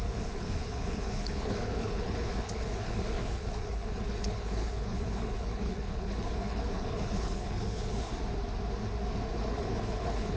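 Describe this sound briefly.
Steady wind rush buffeting a GoPro's microphone on a bicycle ridden at race speed in a criterium.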